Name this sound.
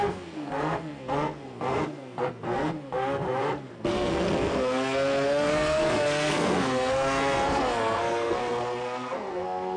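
rotary engine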